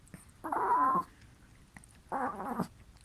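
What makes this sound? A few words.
dog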